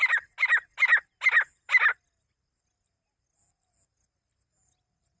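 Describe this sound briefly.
Grey francolin calling.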